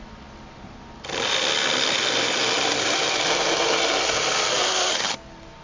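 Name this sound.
chainsaw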